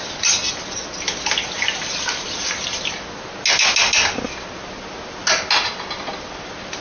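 A metal whisk scraping and clinking around a stainless steel stock pot while a milky soup base is stirred. About three and a half seconds in there is a quick run of about five sharp metal taps, then two more taps a couple of seconds later.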